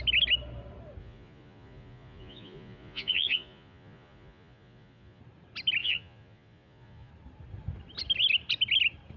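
Sooty-headed bulbul (kutilang) calling: short phrases of quick, bubbling notes about every three seconds, the last a longer double phrase, used as a lure call for wild bulbuls.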